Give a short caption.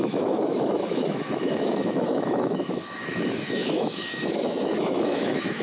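Gulfstream business jet's two rear-mounted turbofan engines running at low taxi power as it rolls slowly along the runway: a steady high whine over a rushing rumble that swells and fades.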